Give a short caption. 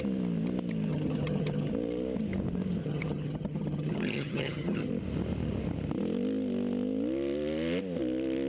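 Honda CRF450R dirt bike's single-cylinder four-stroke engine heard from on board, revving up and falling back over and over as the rider accelerates and shifts along a trail.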